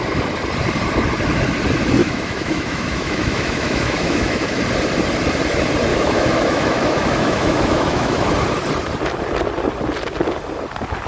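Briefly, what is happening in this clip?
Heavy surf from a storm swell.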